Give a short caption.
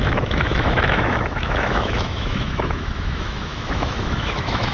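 Steady, loud wind buffeting on the microphone, with water rushing past the hulls of a Tornado catamaran under sail.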